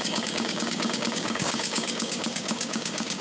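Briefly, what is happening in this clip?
Model entablature steam engine, fed from a Stuart 3500 boiler, starting up after a faint steam hiss and running with a rapid, even beat of exhaust and valve clicks.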